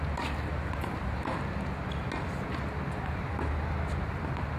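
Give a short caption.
Tennis ball struck by rackets in a volley exchange at the net.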